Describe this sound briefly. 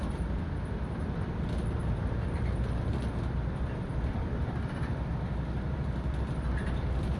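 Inside a 2007 Nissan Diesel Space Runner RP city bus under way: the diesel engine and drivetrain run steadily under a deep, even rumble, with tyre noise from the snow-covered road.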